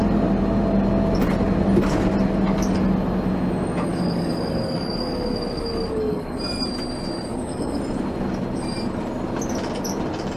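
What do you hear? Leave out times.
On board a 1996 NovaBUS RTS bus.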